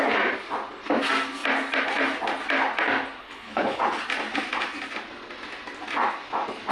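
Large kitchen knife cutting slits into raw chicken on a plate, the blade knocking and clinking against the plate in a quick run of strikes between about a half and two and a half seconds in, with softer slicing and scraping around them.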